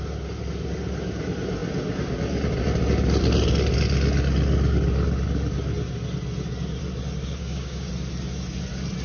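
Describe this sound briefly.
Supercharged 6.2-litre V8 of a Camaro ZL1 running steadily at idle just after being started, its first start after a twin-disc clutch install.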